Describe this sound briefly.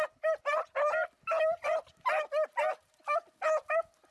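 A pack of beagles baying in rapid short calls as they work a rabbit's scent trail, the cry that hounds give when they are on the line.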